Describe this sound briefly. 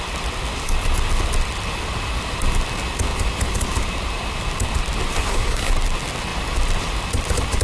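Computer keyboard typing: irregular keystroke clicks while a config file is edited in a terminal text editor, over a steady low rumble.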